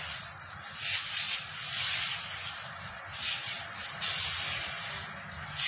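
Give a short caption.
Raw chicken pieces being dropped by hand, one after another, into a metal tray of liquid marinade.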